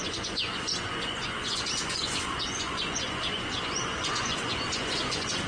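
Small birds chirping, many short high calls, some sliding down in pitch, scattered through a steady outdoor background hiss.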